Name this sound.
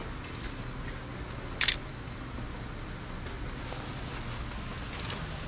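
camera shutter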